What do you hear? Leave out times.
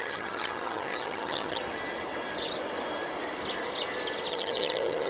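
Outdoor ambience of many birds chirping, with short, quick high-pitched trills repeating over a steady background hiss.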